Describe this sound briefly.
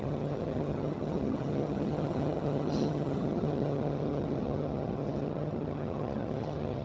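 Ocean surf breaking and washing up the beach.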